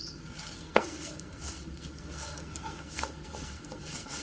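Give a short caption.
Soft dough being grated on the coarse side of a handheld grater, pressed firmly through the holes in many short scraping strokes.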